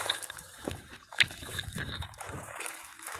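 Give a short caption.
Water sloshing and splashing against a small boat as a wet gill net is hauled in over the side and a fish is worked free of the mesh.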